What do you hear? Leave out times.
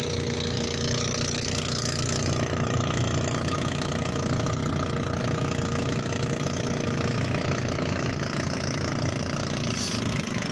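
Engine of a motorized outrigger boat running steadily at an even speed.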